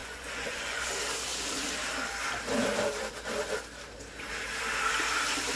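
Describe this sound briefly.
Water sloshing and running inside a plastic 5-gallon bucket as it is rinsed out at a sink.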